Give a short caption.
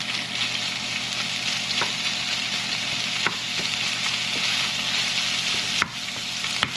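Ground sausage, chopped onion and green pepper sizzling steadily in a skillet while a wooden spoon stirs them in, with a few sharp clicks of the spoon against the pan.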